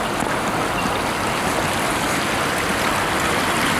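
Steady rush of running water from a fountain pool, growing slightly louder; a single sharp click about half a second in.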